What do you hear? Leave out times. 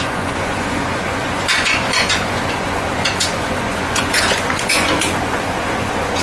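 Scattered metallic clinks and clicks as a brass knob handle is screwed by hand onto the edge of a thin metal cookie sheet, the tray rattling against the hardware.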